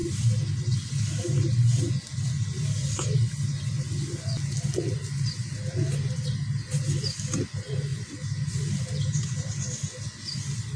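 Damp sand-cement mix being squeezed and crumbled by hand: soft, gritty crunching and crumbling, with a couple of sharp clicks.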